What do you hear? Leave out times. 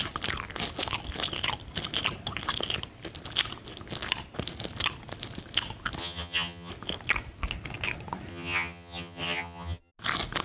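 Close-up mouth sounds of a person chewing a McDonald's burger: quick wet, squishy chewing and smacking that runs on without pause, broken by three brief gaps of silence.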